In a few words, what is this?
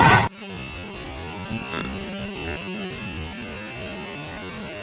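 sound gun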